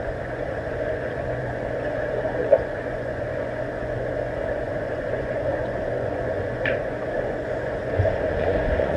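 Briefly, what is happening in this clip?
Steady underwater drone in a swimming pool, recorded through an underwater camera's housing.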